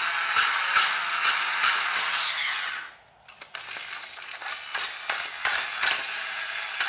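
Green plastic toy scooter being handled: a steady scraping, rattling noise of plastic parts with many small clicks, breaking off abruptly about three seconds in for a moment, then going on.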